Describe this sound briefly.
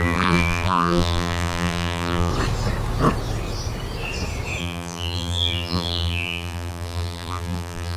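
Irish Setter puppies and a cocker spaniel play-fighting.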